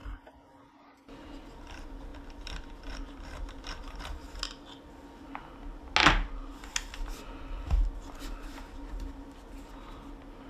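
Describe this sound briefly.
Small clicks and knocks of parts of a partly stripped Umarex HDX 68 being handled on a workbench.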